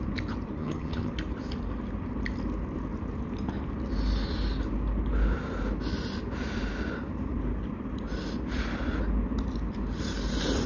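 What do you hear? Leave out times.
Close-miked chewing and biting of instant ramen noodles, with many small wet mouth clicks.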